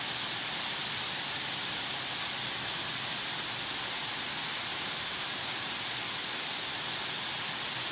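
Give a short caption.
Heavy rain falling.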